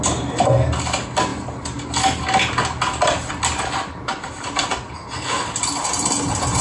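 Irregular light taps and clicks, as of hands handling small objects by the bath tray.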